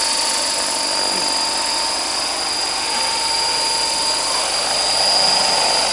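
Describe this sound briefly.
Large radio-controlled scale model of an Aérospatiale Lama helicopter, its rotor and drive running with a steady high whine while it hovers low.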